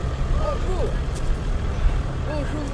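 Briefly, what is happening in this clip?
Men talking faintly over a loud, steady low rumble.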